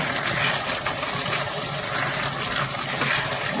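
Pot of quinoa dressing simmering on the stove, a faint steady sound of liquid cooking off.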